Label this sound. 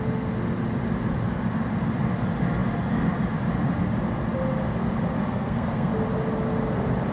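train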